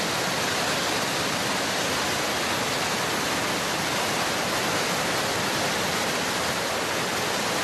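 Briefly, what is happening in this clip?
Rushing whitewater, a loud, even, unbroken noise with no other events standing out.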